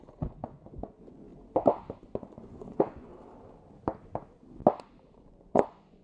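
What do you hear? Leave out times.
Paintball marker fire in rapid strings of shots.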